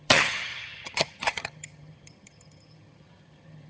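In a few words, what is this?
suppressed rifle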